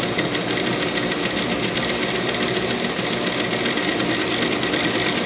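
Industrial sewing machine running steadily at a fast, even stitching rhythm as it sews a gathering seam in the fabric.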